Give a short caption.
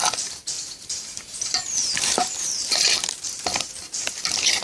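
Hands mixing pig trotters in seasoning in a metal bowl: irregular wet handling sounds, taps and clicks.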